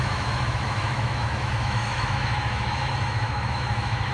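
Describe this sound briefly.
Steady low rumble of a moving cruise riverboat heard from its open deck, mixing the ship's engines with wind on the microphone, and with faint steady whining tones above it.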